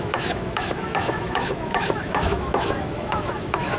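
Rhythmic sharp knocks from kitchen work, evenly spaced at about two and a half a second.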